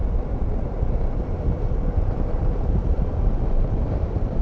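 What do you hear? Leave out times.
Motorcycle riding at a steady cruise.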